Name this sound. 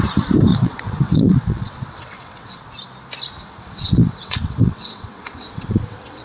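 bird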